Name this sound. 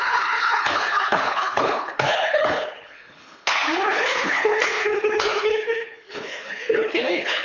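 laughter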